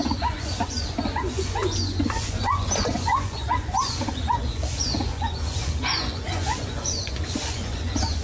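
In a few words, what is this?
bird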